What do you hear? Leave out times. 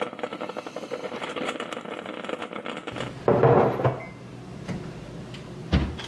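Drip coffee maker gurgling and sputtering steadily as it brews into its glass carafe.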